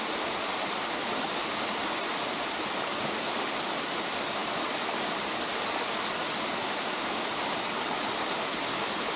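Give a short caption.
Waterfall cascading down stepped rock ledges: a steady, unbroken rush and splash of falling water.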